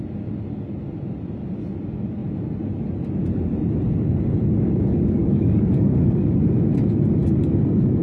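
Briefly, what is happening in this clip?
Jet airliner take-off heard from inside the passenger cabin.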